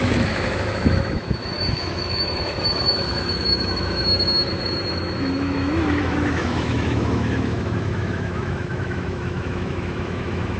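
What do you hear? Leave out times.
A steady mechanical hum with a low, even drone.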